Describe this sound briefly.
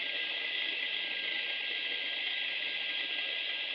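Small electric push-top mini chopper coarsely grinding cooked chana dal.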